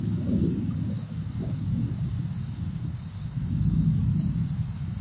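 Heavy thunderstorm downpour: rain hissing steadily over a low, swelling rumble, with a steady high insect trill of crickets running through it.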